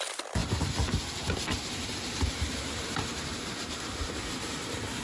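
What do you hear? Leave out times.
A large cardboard shipping box being handled and slid: cardboard rubbing and scraping, with scattered light taps and knocks.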